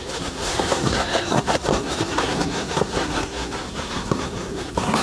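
Cloth rag wiping across a plastic parts tray: faint rubbing and scuffing with scattered light knocks.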